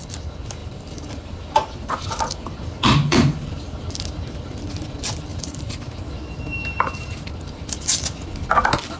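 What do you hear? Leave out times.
Garlic cloves being smashed one at a time on a wooden cutting board.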